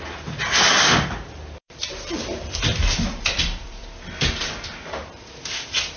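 A sharp rush of noise lasting about half a second, then scattered light knocks, thumps and shuffling of someone moving about a room, against a chair and a table.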